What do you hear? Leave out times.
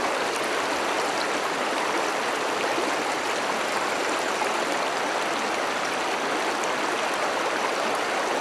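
Mountain river rushing: a steady, even rush of flowing water with no breaks or changes.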